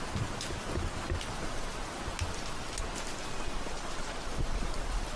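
Rain on the car's roof, heard from inside the cabin: a steady hiss with scattered sharp taps.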